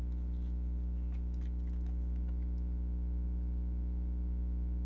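Steady low electrical hum in the recording, with a few faint light ticks in the first couple of seconds.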